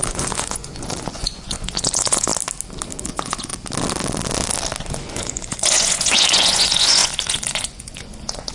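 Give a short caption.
Ice cubes in a flexible silicone honeycomb ice cube tray cracking and crackling as the tray is bent and squeezed, a dense run of irregular crackles and clicks.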